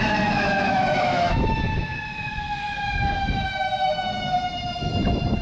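Lastochka (Siemens Desiro RUS) electric train arriving, its traction drive whining in several tones that slide slowly down in pitch as it slows to a stop, over the low rumble of the wheels. A single knock about one and a half seconds in.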